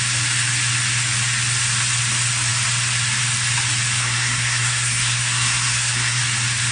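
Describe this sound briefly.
Chopped bottle gourd and ground pork sizzling steadily in a frying pan while being stirred with a spatula, over a constant low hum.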